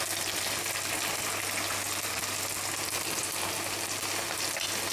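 Cornflour-coated garfish fillets frying in hot oil in a stainless steel pan, a steady fine sizzle and crackle, with a couple of light clicks near the end.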